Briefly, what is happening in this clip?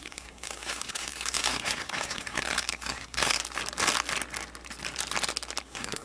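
Zip-top plastic bag crinkling irregularly as hands squeeze and knead raw eggs inside it to beat them.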